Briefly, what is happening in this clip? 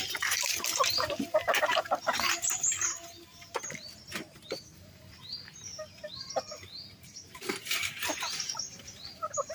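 Chickens clucking around a farmyard, with scattered short calls throughout.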